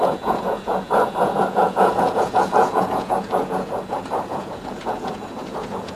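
Model steam locomotive sound of a G-scale C-19 consolidation chuffing in a fast, even beat of about five chuffs a second, fading steadily.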